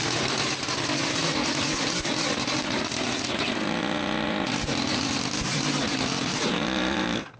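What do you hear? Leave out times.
Small engine of a gas-powered yard tool running steadily under load.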